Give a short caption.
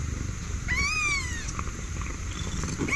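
One-week-old Himalayan kittens mewing.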